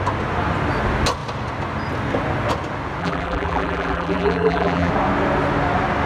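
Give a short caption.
Steady background noise of a large, echoing hall.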